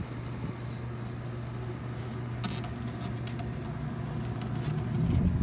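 Honeywell fan mounted on the lid of a homemade Igloo ice chest air conditioner running with a steady low hum. Near the end a louder rumble and buffeting sets in as the cooler lid is lifted.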